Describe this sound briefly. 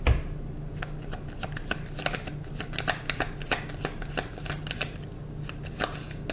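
A deck of tarot cards being shuffled by hand.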